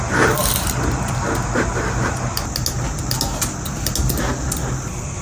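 Typing on a computer keyboard: irregular quick key clicks over a low steady hum.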